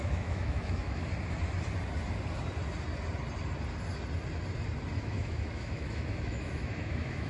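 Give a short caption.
Double-stack container train of well cars rolling past, a steady low rumble of wheels on rail.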